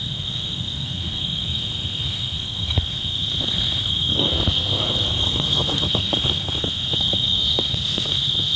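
Night insects chorusing in a steady, unbroken high trill. From about a third of the way in there are scattered faint rustles and clicks.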